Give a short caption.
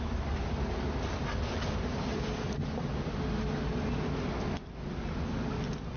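Metal rings and tags on a dog's collar clinking now and then as the dog moves close to the microphone, a few short light jingles over steady background noise.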